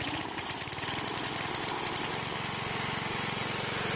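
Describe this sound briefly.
Single-cylinder 5 hp Briggs & Stratton engine on a 1980 Toro HD Whirlwind push mower pull-started with a little choke.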